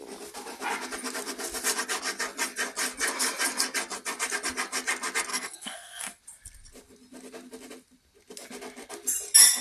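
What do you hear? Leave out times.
Felt-tip Sharpie marker scribbling and shading on a sheet of paper: runs of quick back-and-forth strokes.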